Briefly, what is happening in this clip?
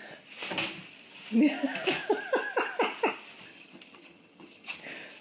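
A person laughing.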